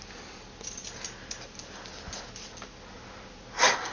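Airedale terrier sniffing and breathing close to the microphone, with a few faint clicks and one loud, noisy blast of breath about three and a half seconds in as its nose comes right up to the mic.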